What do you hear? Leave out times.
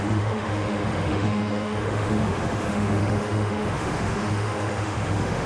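A Grasshopper zero-turn riding mower's engine running steadily at working speed with the blades engaged, cutting tall grass. A deep, even engine hum sits under the rush of the cutting deck, with only small rises and dips in level.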